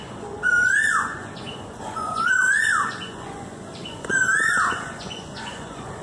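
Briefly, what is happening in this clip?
Common hawk-cuckoo (brainfever bird, Tamil 'akka kuruvi') calling.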